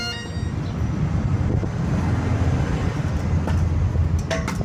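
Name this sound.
scooter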